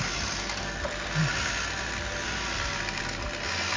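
Battery-powered walking mechanisms of the Omega Supreme and Skylynx Transformers toys running: small electric motors driving plastic gear trains in a steady whir.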